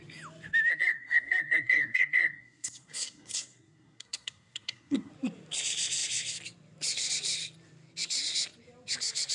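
Whistling: a thin, wavering tone with quick pitch flicks. From about five seconds in comes a run of scraping or rubbing strokes, roughly one a second.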